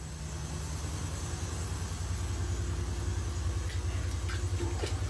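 Low, steady engine-like rumble of machinery running, with a fast even pulse and a faint steady hum above it; a few faint knocks near the end.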